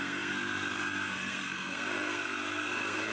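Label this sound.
motorcycle engine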